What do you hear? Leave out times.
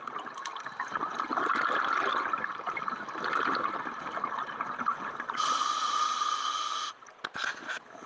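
Scuba diver breathing underwater through a regulator. Each breath in is a short hiss, and each breath out is a long rush of bubbles. The cycle repeats several times.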